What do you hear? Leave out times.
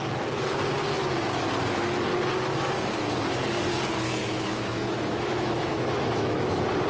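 Several winged crate sprint car engines running together at racing speed, their pitch rising and falling as the cars go through the turns and down the straights.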